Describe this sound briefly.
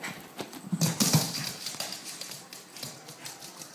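A small dog's claws clattering and skittering on a hardwood floor as it scampers about with a sock.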